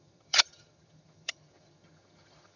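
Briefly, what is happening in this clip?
A Robinson Armament XCR rifle set down on gravel.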